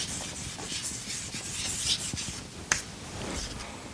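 Chalk writing on a chalkboard: faint scratching with small taps as the words are written, and one sharper tap about three seconds in.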